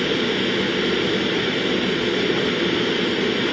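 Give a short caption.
Steady, even hiss and hum of background noise that does not change.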